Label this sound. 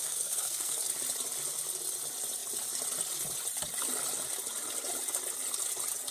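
pouring water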